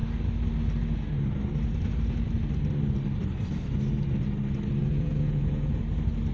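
Vehicle engine running steadily under a low rumble, heard from on board as the vehicle drives along a rough dirt road.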